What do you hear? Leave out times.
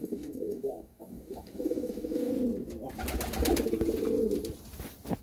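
Domestic pigeons cooing in the loft: several low, rolling coo phrases one after another, with short breaks between them.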